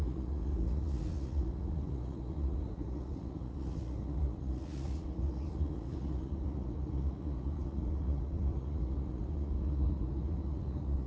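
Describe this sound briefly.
Car driving, with a steady low rumble of road and engine noise heard inside the cabin, and a few faint ticks.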